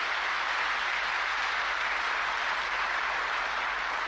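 An audience applauding, a steady dense clapping.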